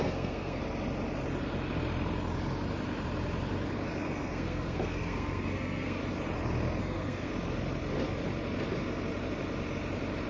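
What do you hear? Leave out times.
Heavy diesel engines of a JCB backhoe loader and a stuck, overloaded dump truck running steadily, the engine note rising and falling at times as the loader pushes the truck out of the mud. A couple of short knocks.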